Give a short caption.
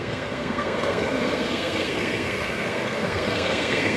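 Euro-Express passenger coaches rushing through a station without stopping: a steady rush and rumble of steel wheels on rail with clickety-clack, the rumble swelling and fading several times as the coaches go by.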